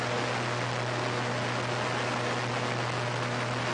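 Steady machinery noise from the wet end of a running paper machine: an even hiss with a constant low hum underneath.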